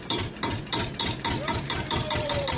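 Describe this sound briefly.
Diesel tractor engine sound chugging at an even beat.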